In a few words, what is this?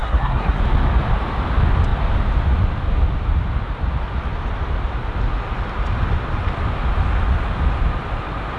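jet engine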